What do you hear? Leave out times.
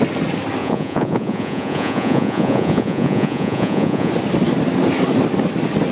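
Passenger train of the Chihuahua al Pacífico railway (the Chepe) running along the track, heard close up from an open doorway of a car: a loud, steady rumble of wheels on rail with frequent clicks and clatter.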